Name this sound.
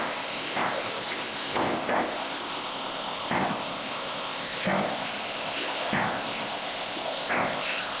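sledgehammer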